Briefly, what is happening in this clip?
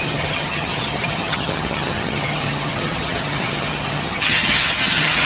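A large flock of birds calling together in a dense, continuous chatter, with street traffic underneath.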